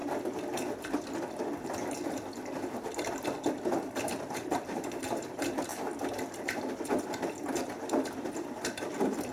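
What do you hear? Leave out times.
Beko WMB81445L front-loading washing machine in its main wash, the drum turning and tumbling a load of wet laundry: a steady patter of clothes lifting and dropping through the water.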